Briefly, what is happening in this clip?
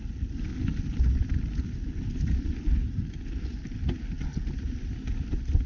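Mountain bike riding down a dirt forest trail: tyres rolling and the bike rattling over the ground.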